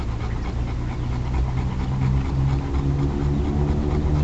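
A bulldog panting hard in quick, even breaths, each breath carrying a low throaty rasp.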